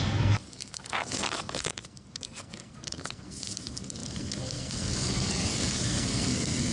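Crackling, clicking handling noise on a phone's microphone as the phone is turned around in the hand, then a steady rushing outdoor background noise from about halfway through.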